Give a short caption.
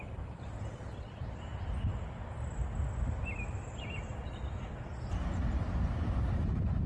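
Outdoor ambience: wind rumbling on the microphone, with small birds chirping now and then.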